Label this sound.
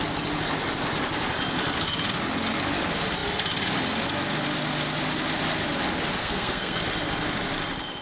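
go-kart engine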